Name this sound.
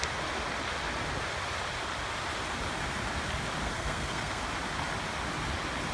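background noise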